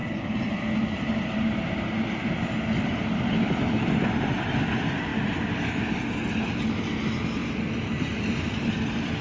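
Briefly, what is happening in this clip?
Freight train of loaded phosphate hopper wagons rolling past at close range: a continuous rumble and clatter of wheels on rails.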